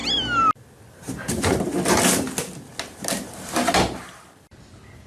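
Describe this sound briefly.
A cat gives one short meow that rises and falls in pitch.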